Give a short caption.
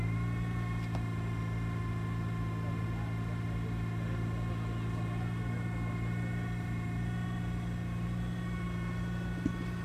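Suzuki SJ-series 4x4's engine running steadily as the car crawls up a rocky slope.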